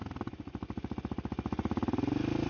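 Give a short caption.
Yamaha Raptor 700R quad's single-cylinder four-stroke engine, with a Big Gun aftermarket exhaust, idling steadily.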